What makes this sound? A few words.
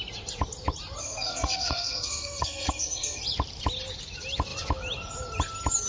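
birds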